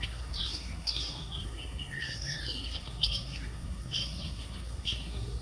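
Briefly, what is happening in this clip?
Wild birds chirping and twittering: a busy, continuous run of short, quick high notes, over a steady low background noise.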